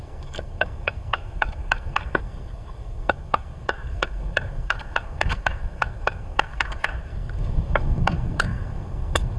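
Batoning: a plain wooden stick tapping on the spine of a fixed-blade knife, driving the blade down through a wood billet to trim material off to a stop cut. A steady run of light, sharp knocks, about four a second, with two short pauses.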